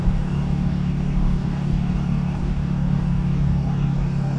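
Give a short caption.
CFMOTO Ibex 800T's parallel-twin engine running through a Leo Vince slip-on exhaust with the baffle removed.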